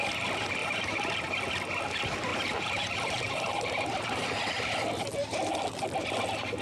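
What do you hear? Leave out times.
A baitcasting reel being cranked fast, with water splashing, as a hooked bass is fought toward the kayak.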